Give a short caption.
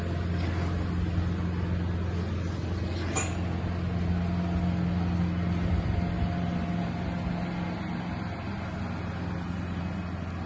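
A steady low mechanical hum.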